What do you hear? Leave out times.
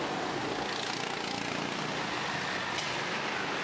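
Several go-kart engines running on an indoor track, overlapping, their revs rising and falling as the karts accelerate and pass.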